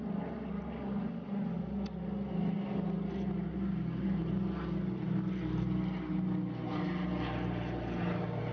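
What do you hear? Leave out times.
Canadair CL-215 water bomber flying past, its two Pratt & Whitney R-2800 radial piston engines making a loud, throbbing propeller drone.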